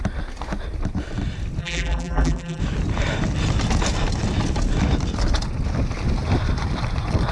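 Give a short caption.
Mountain bike ridden fast down a dirt forest trail: steady wind buffeting on the camera microphone and tyre rumble, with frequent knocks and rattles as the bike goes over roots and bumps.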